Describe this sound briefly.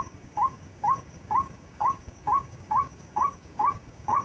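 White-breasted waterhen calls.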